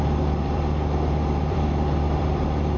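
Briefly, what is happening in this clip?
Cessna 172's piston engine and propeller running with a loud, steady drone, holding one even pitch.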